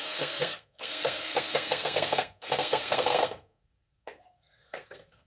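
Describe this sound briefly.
Cordless drill driving deck screws through a 2x4 leg into the 2x6 frame of a wooden stand.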